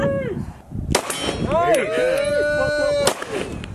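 Two handgun shots about two seconds apart, each a sharp crack, fired on an outdoor range. A high-pitched voice calls out around and between the shots.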